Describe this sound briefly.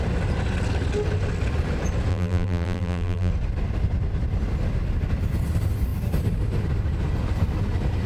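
Ballast hopper wagons rolling past at close range: a steady heavy rumble of steel wheels on the rails.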